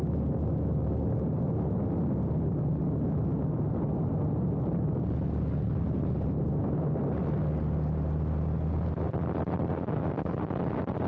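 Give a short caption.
Light biplane's piston engine running steadily in flight, with a constant rush of wind over the airframe.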